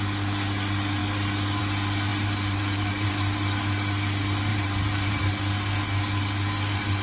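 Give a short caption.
Automatic bolt-and-washer assembly machine running with a steady mechanical hum and hiss.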